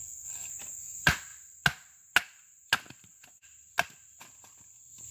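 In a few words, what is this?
saw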